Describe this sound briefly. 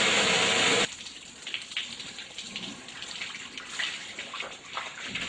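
Laboratory emergency safety shower pouring a steady, loud stream of water after its overhead pull handle is yanked.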